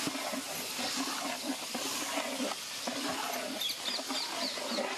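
Guava pulp cooking in ghee in a hot pan, with a steady hiss of sizzling and bubbling. A hen clucks in the background.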